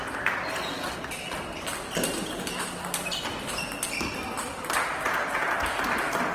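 Table tennis balls clicking off bats and tables in a rally, with more ball clicks from neighbouring tables in the hall.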